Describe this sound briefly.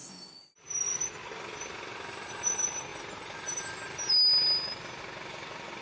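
RTS transit bus engines.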